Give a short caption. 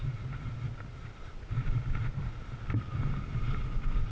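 Mountain bike riding down a dirt trail, heard close up: a continuous rumble of tyres and wind on the microphone, a steady whirring hum, and scattered sharp knocks and rattles as the bike goes over bumps.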